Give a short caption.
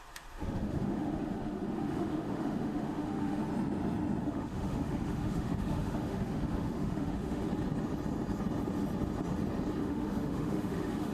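Homemade propane forge burner running with a steady rushing of gas and flame as the steel heats back up toward welding heat.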